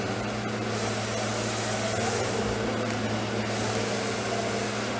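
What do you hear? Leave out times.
Fabtek 133 harvester's diesel engine running steadily with a low hum, while its 2-roller processing head feeds and saws pine stems.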